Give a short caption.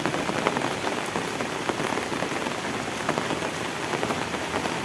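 Steady rain falling on a wet road and leaves.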